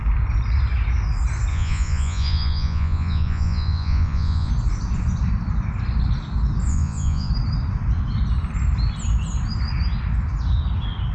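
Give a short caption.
Woodland songbirds chirping and singing, many short high calls overlapping, over a steady low rumble.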